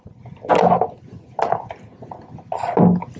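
About four short handling noises, little knocks and rustles of a cable and its connectors being picked up and sorted.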